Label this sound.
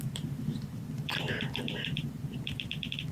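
phone keyboard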